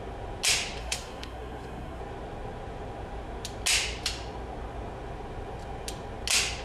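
Old Smith & Wesson revolver dry-fired on snap caps: three sharp snaps of the hammer falling, about three seconds apart. Each snap has a lighter click just before it and another about half a second after, as the trigger is pulled through and released.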